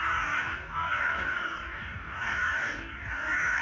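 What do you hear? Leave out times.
Many crows cawing at once in the treetops, a dense harsh chorus with a few brief dips.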